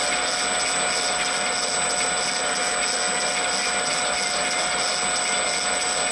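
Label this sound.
camera noise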